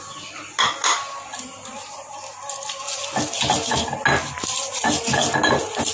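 Stone pestle grinding red chilies and spice paste in a stone mortar (Indonesian ulekan and cobek): two sharp knocks about half a second in, then from about halfway a fast run of stone-on-stone grinding knocks and scrapes.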